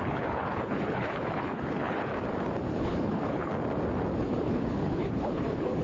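Loud, steady wind rushing over the camera's microphone during a tandem parachute descent under an open canopy.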